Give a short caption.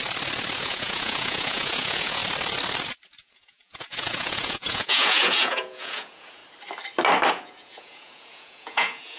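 A blade scored along a steel square in a handful of separate short scraping strokes.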